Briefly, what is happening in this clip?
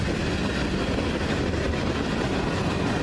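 Freight train cars, tank cars and covered hoppers, rolling past: a steady noise of steel wheels on the rails.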